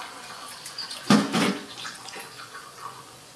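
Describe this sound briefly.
Homemade borax-and-glue slime (gak) being squished and kneaded by hand against a granite countertop: wet squelching and crackling.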